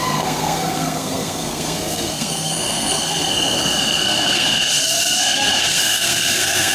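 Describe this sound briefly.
JR E233-series electric commuter train pulling out of the station, its motor drive whining in tones that glide up and down in pitch as it gets under way.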